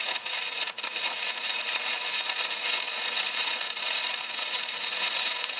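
Wire-feed welder running a bead on a steel crosspiece: the arc crackles steadily without a break.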